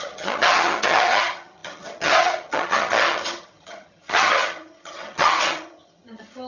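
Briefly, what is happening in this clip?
A knife cutting a hole in a disposable aluminium foil roasting pan: an irregular run of loud, sharp crinkling and scraping bursts as the blade works through the thin foil.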